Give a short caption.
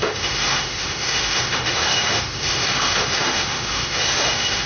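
Rummaging under a table: an uneven rustling and crackling of things being handled.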